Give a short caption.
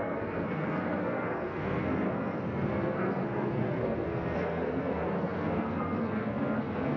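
Jet airliner's engines at takeoff thrust as it climbs out: a loud, steady rush of jet noise, with faint whines gliding slowly down in pitch.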